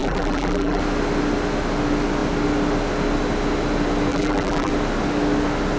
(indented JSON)
{
  "title": "Sound in a stairwell (level, Memorial Hermann Hospital, Houston, Texas - Sound in a stairwell (level 2)",
  "date": "2012-08-24 03:14:00",
  "description": "Heavy layered drone in the stairwell of this parking garage. Was going to see my dad for the first time after his surgery, and noted how the dense/intense sound harmonized with my anxiety.\nTascam DR100 MK-2 internal cardioids",
  "latitude": "29.78",
  "longitude": "-95.54",
  "altitude": "28",
  "timezone": "America/Chicago"
}